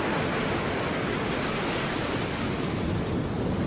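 North Sea surf on a sandy beach: a steady, even rush of small waves breaking on a calm sea, with some wind.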